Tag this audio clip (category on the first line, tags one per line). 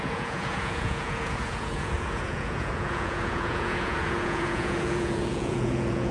Sound effects > Vehicles
car
highway
road